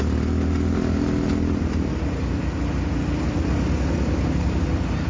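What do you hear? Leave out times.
ATV quad-bike engines running through a shallow river, the engine note rising and falling with the throttle, over rushing, splashing water.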